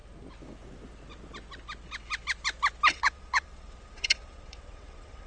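Pileated woodpecker calling: a rapid series of about a dozen loud, evenly repeated notes, roughly six a second, that swell and then fade over about two seconds. A brief clatter follows about a second later.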